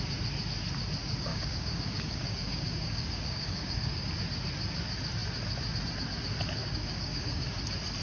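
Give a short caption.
Steady high-pitched drone of insects, unbroken throughout, over a low rumble with a few faint clicks.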